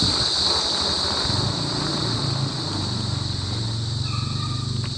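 Vuelo Cross e-bike riding along a concrete street at low speed: low rumble from the tyres and wind on the microphone, getting louder about one and a half seconds in, over a steady high hiss, with a click near the end.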